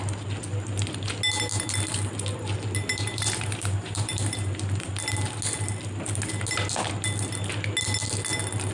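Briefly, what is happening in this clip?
Glossy slime studded with small beads being squeezed and kneaded by hand over a glass bowl: irregular clusters of sticky clicks and pops, with beads clinking against the glass. A steady low hum lies underneath.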